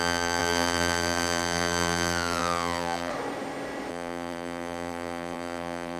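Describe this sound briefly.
Live-tool spindle of a Mazak Quick Turn 10N CNC lathe running at 2500 rpm with a steady high whine and overtones while it mills a slot in the bar end.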